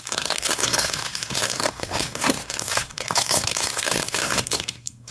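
Foil wrapper of a hockey trading-card pack crinkling rapidly as it is opened by hand, stopping about a second before the end.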